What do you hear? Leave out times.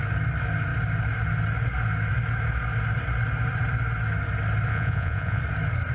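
Yamaha YXZ1000R side-by-side's three-cylinder engine running steadily without big revs, heard from inside the open cab.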